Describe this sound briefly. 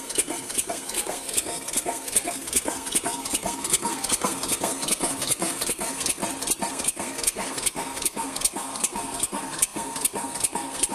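Mercury stationary diesel engine running at high speed while belt-driving a water pump.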